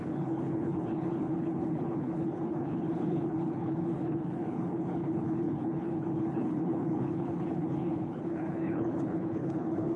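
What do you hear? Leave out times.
Boeing 737-800 with CFM56 engines in flight, heard inside the cabin: a loud, steady mix of engine hum and airflow.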